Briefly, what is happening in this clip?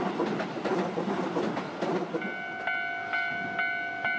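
Level-crossing warning bell ringing in a steady, rapid repeat while two electric commuter trains pass one after the other, their wheels rumbling and clattering over the rails.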